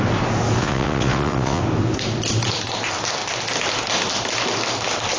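Scattered handclaps from a small audience at the ice rink: many irregular sharp claps begin about two seconds in, after a low steady hum that stops about halfway through.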